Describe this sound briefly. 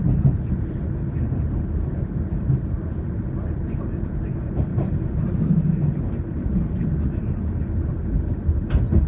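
JR East KiHa 110 series diesel railcar heard from inside the passenger cabin: a steady low rumble of engine and wheels on rail, with a few scattered sharp clicks.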